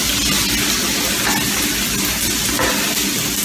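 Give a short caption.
Onions sizzling steadily in hot oil in a frying pan.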